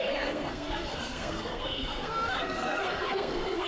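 Speech and chatter: several voices talking over one another, loudest just at the start.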